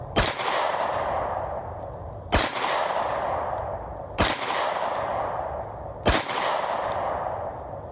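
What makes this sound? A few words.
pistol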